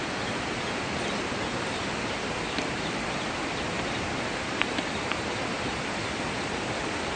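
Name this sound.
ambient noise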